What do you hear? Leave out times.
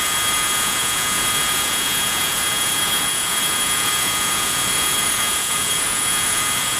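Blackburn Buccaneer's number 2 jet engine being blown over (turned on its starter without lighting up), giving a loud, steady whine.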